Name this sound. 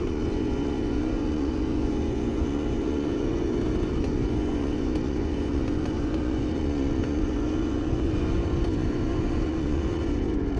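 dirt bike engine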